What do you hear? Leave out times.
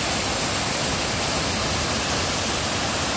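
Waterfall rushing steadily.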